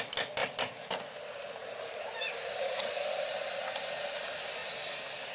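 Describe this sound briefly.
Rapid runs of sharp clicks and taps from hand work on a steel rebar mesh for a roof slab.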